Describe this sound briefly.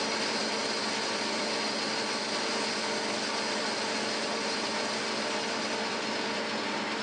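Boxford lathe running with a boring bar cutting inside a spinning workpiece.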